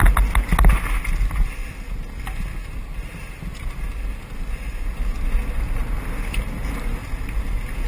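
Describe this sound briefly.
Mountain bike ridden fast down a dirt singletrack: a steady low rumble of wind and tyres on the microphone.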